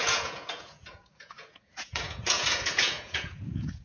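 Hook-and-eye latch and corrugated metal lid of a wooden chicken tractor being handled and lifted open: scraping, rattling metal in two bursts, one at the start and a longer one about two seconds in, with scattered clicks between.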